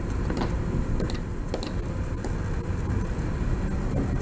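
Several short computer mouse clicks in the first half, over a steady low hum and hiss of the microphone.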